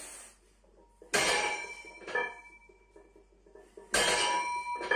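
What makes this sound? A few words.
barbell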